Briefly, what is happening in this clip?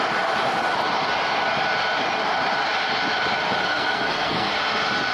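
CFM LEAP-1A turbofans of an Airbus A320neo taxiing at low thrust: a steady jet whine with several held high tones over a rushing hiss.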